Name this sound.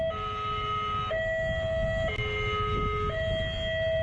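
crossing siren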